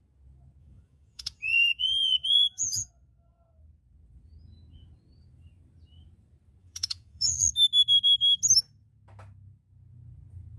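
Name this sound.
flycatcher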